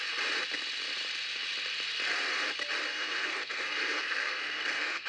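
Steady hiss from an AOR AR7030 shortwave receiver in narrowband FM on the 10 m amateur band (29.620 MHz): a weak transatlantic repeater signal largely buried in noise, with only faint traces of a voice.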